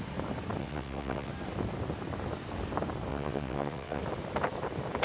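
Wind buffeting the microphone, with breaking surf and the diesel engine of a wheeled walking excavator running as it drives past. The buffeting gets stronger near the end.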